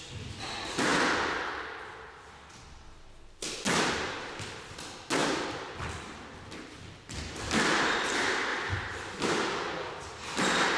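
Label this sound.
squash ball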